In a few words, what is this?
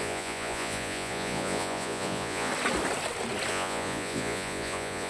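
sea waves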